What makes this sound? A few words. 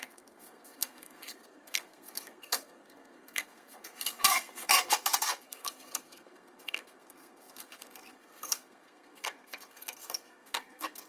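press brake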